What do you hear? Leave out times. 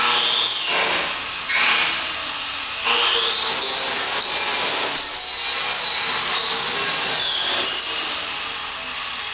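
Electric angle grinder stripping paint off a bicycle frame to bare metal. Its motor whine sags and recovers several times as the disc is pressed onto the tube and eased off.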